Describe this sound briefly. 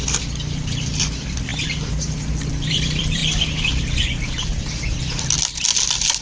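Birds chirping and calling over a steady low rumble.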